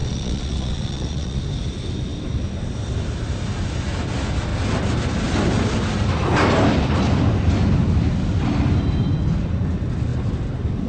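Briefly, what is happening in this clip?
A train rolling past with a steady low rumble and scattered clicks of its wheels on the rails.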